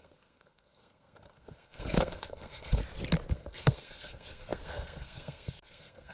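Handling noise right at the chest-mounted camera's microphone: rubbing and rustling with a few sharp knocks about two and a half and three and a half seconds in, as hands and rod move close to it.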